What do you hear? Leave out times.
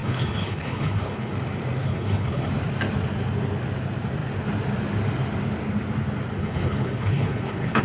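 Grated carrot halwa bubbling in a nonstick wok over a steady low rumble, with small popping ticks and a silicone spatula stirring.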